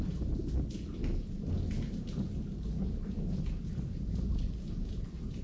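Heavy rain falling, with a deep, continuous rumble underneath.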